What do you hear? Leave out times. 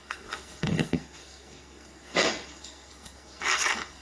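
Plastic toy cookware and utensils knocking and clattering in scattered clicks.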